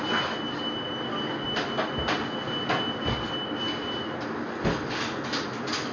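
Busy bakery shop-floor background: a steady high-pitched whine that stops about four and a half seconds in, over a low steady hum and scattered clicks and clatter.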